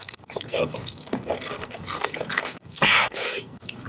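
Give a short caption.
Close-miked biting and crunching of hard candy, a quick, irregular string of sharp crunches with chewing between them.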